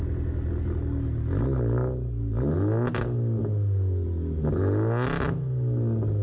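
Volkswagen Jetta's engine through an aftermarket full stainless-steel exhaust with downpipe and quad tips: idling, then revved three times with short throttle blips, each rising and falling back to idle.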